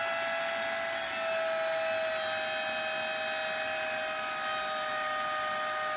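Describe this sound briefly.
Forklift hydraulic pump whining steadily as the forks take up a 1,000 lb mold.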